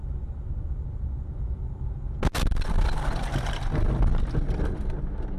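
Car collision recorded by a dashcam: a low rumble of the car on the move, then a sudden loud impact about two seconds in. A loud, dense jumble of noise follows for several seconds, until the sound cuts off near the end.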